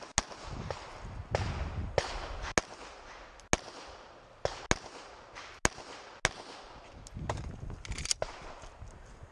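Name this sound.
pistol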